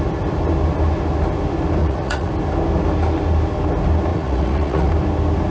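A steady low rumble with a faint constant hum throughout, like a running kitchen appliance or fan. About two seconds in, a metal spoon clicks once against the pot as filling is scooped.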